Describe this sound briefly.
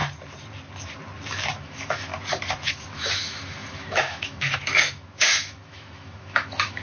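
A disc book being slid into the slot of a box set's display base by hand: an irregular run of scrapes, rustles and sharp taps, with several louder knocks spread through.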